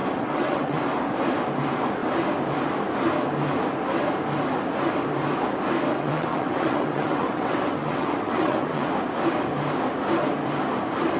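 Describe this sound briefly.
Focus Alpha-Jet A2 UV flatbed printer printing a mug held in its rotary jig: the print-head carriage shuttles back and forth over the mug in a steady, evenly repeating rhythm of passes.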